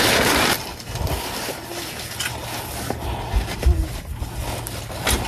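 Canopy sidewall fabric rustling loudly as it is handled for just under a second. Then a few light clicks and taps as a cord with a metal carabiner clip is handled.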